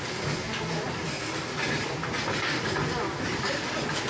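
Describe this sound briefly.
Steady murmur and shuffling of a seated school-hall audience and actors moving about the stage, broken by a few short, sharp high sounds.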